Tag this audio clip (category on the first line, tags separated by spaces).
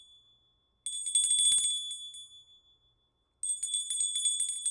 Sound effects > Objects / House appliances
Blue-Snowball bell Blue-brand handbell small metal ring hand